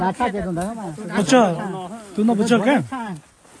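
Speech only: people talking back and forth, with a short pause near the end.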